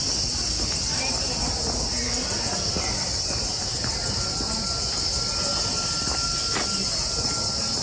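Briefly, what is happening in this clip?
Steady high-pitched chorus of insects.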